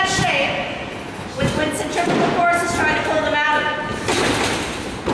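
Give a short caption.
Talking, broken by a few short dull thuds of gymnasts landing on gym mats.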